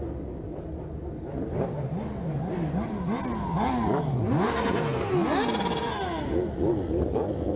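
Motorcycles with de-baffled, straight-through exhausts being revved in quick repeated throttle blips, the engine pitch sweeping up and down over and over. The revving gets louder and harsher from about four and a half seconds in.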